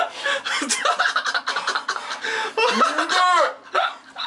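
People laughing and snickering, stifled behind their hands, in a run of breathy bursts. About three seconds in comes one drawn-out vocal cry that rises and then falls in pitch: a reaction to a very bitter bite of food.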